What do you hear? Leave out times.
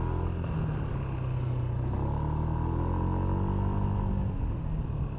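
Yamaha Smax 155 scooter's single-cylinder four-stroke engine running at low speed, its pitch rising and falling gently a few times.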